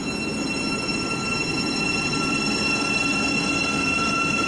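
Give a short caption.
Class 165 diesel multiple unit on the move.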